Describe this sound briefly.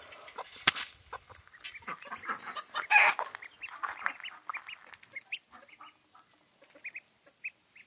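Ducklings and chicks peeping and a hen clucking while they feed.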